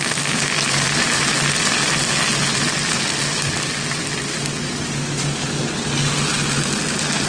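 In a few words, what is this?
sizzling food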